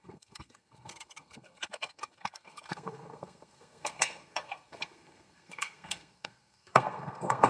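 Handling noises of shop work: small sharp clicks and knocks as a fitting on an overhead air line is worked by hand, then louder rubbing and knocking from about six and a half seconds in as a plastic-cased air hose reel is held and shifted against a concrete block wall.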